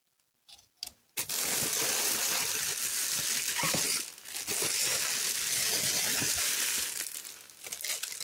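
Thin plastic shopping bags rustling and crinkling as a hand digs through them, starting about one and a half seconds in, with louder crackles around four and six and a half seconds.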